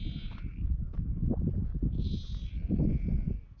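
Wind buffeting the microphone, a steady low rumble. Over it come two short, high, quavering animal calls, one at the start and one about two seconds later.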